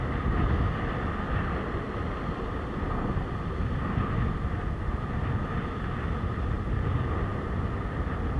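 Ocean swell washing and breaking against a rock platform, mixed with wind on the microphone: a steady noise with a low rumble.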